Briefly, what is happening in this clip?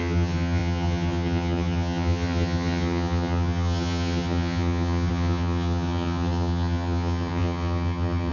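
Road traffic on a wet city street.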